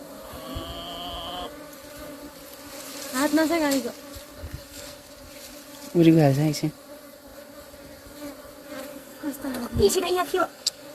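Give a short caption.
A swarm of honeybees buzzing steadily in a cluster being handled by hand, a low even hum with a higher overtone. A few short voice sounds break in over it.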